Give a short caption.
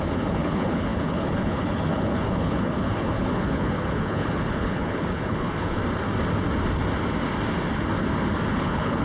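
Ocean surf breaking and washing up on a sandy beach, a steady rushing wash, with wind rumbling on the microphone.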